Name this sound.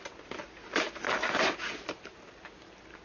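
DVD case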